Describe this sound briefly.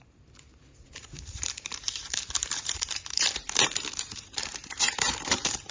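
A foil Topps Chrome trading card pack wrapper is torn open and crinkled.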